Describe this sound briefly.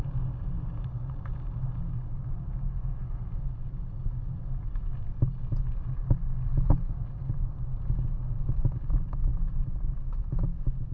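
Bicycle rolling over a loose gravel track, heard from a helmet-mounted camera: a steady low rumble with frequent sharp clicks and rattles from stones and bumps.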